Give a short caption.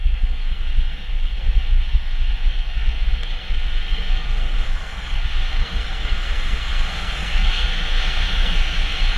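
Wind buffeting the microphone of a helmet-mounted camera at riding speed, with a steady hiss of bike tyres rolling over a dirt trail.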